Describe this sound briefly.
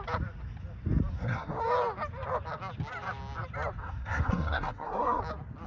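Canada geese honking over and over, call after call.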